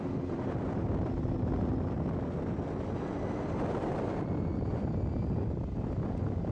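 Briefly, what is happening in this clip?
Motorcycle engine pulling away and revving up through the first gears.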